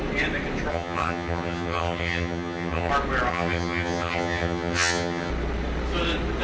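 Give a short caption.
Steady low drone of paralleled generator sets running, under overlapping voices.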